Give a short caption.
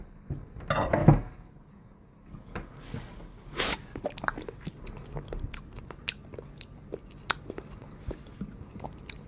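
Chewing and biting sounds with crunches, coming irregularly in short bursts and sharp clicks.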